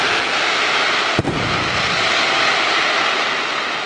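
Aerial firework shells bursting overhead: a loud, dense, steady hiss of burning stars, with one sharp bang about one and a half seconds in.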